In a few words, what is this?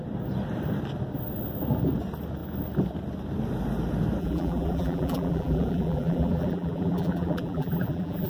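car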